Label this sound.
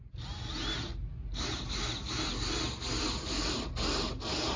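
drill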